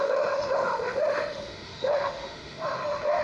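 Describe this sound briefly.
A dog barking several times, each bark short and separate.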